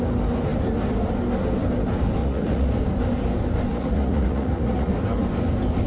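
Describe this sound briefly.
Rack-railway steam locomotive propelling a passenger carriage uphill, heard from inside the carriage: a steady, loud run of engine beats and running-gear clatter, with the carriage rattling along.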